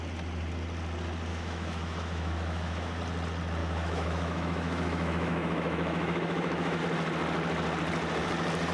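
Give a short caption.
Evinrude 250 V6 two-stroke outboard motor running steadily as the bass boat moves through the water.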